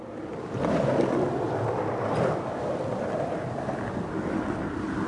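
Sea surf washing over a rocky shore with wind, fading in at the start and swelling about half a second in.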